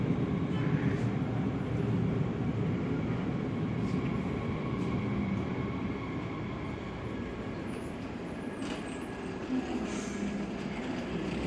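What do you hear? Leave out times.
A train running in a station.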